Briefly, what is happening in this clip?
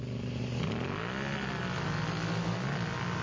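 Two built-up Kawasaki V-Force KFX 700 V-twin quads idle at the line.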